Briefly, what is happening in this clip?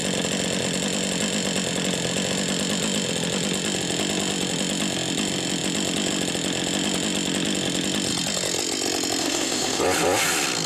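Husqvarna 562 XP X-Torq two-stroke chainsaw idling steadily.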